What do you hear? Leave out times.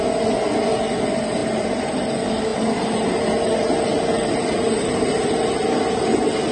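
Carbon fiber tape impregnation line running, with a steady machine hum of two held tones over a low rumble.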